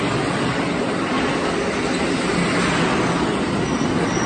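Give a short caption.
Amtrak passenger coaches rolling past at a station platform as the train arrives: a steady noise of steel wheels running on the rails.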